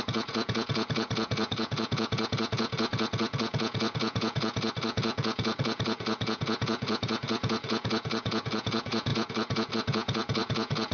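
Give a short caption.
Early-type Kubota AN single-cylinder kerosene stationary engine running steadily, with an even, rapid exhaust beat.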